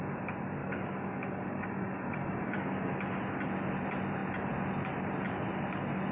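A 70–75-year-old spring-driven pendulum wall clock with brass works ticking as its pendulum swings: an even tick-tock at about two and a half beats a second, over a steady low hum.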